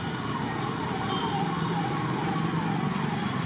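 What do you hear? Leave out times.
Batter balls deep-frying in a large kadai of hot oil, a steady sizzle.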